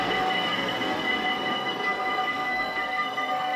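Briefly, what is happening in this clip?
Dutch level-crossing warning bell ringing steadily as the barriers begin to come down, heard as several steady high tones over road traffic noise.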